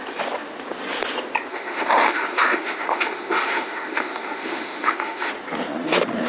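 Two puppies play-fighting close to the microphone: scuffling, mouthing and short puppy noises, with the fullest bursts about two and six seconds in. A single sharp click comes about a second in.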